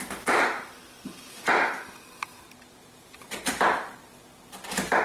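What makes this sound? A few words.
knife cutting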